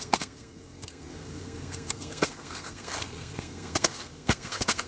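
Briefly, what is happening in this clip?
Hitachi pneumatic coil roofing nailer driving nails into asphalt shingles.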